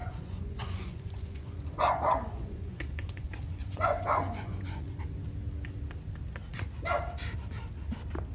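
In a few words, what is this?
dog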